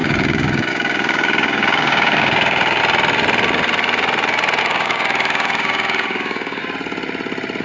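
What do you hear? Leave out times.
Single-cylinder diesel engines of two-wheel walking tractors running steadily while they pull loaded trailers, the sound changing abruptly at a few points.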